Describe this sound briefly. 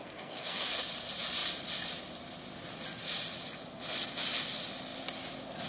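Dry cut grain stalks rustling and crackling as they are gathered up by hand in armfuls.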